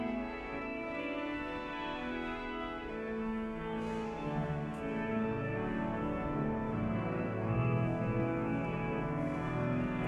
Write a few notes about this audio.
Pruebas de sonido del órgano del Monasterio de Leyre. Grabación binaural